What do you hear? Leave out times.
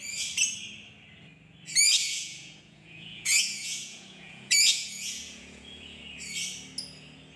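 Lovebird's ngekek.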